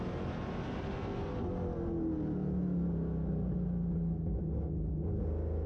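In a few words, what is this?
race car engine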